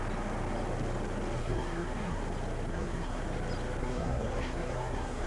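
A steady background hiss with a constant low hum underneath, and no distinct events.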